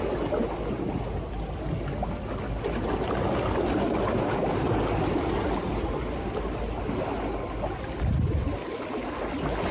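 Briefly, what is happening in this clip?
Sea water washing and sloshing against a seawall, swelling and easing in waves.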